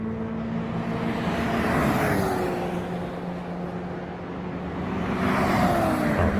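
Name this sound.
race car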